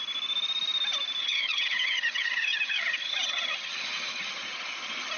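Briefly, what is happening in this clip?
Glider cockpit in flight: steady airflow hiss with a thin, high tone that wanders slightly in pitch throughout.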